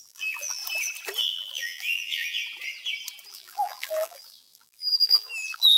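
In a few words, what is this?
birds and insects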